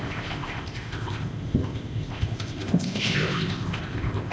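Water running from a kitchen tap into a stainless steel bowl, splashing as meat is rinsed in it. The splashing swells about two and a half seconds in, and a sharp knock comes near the end.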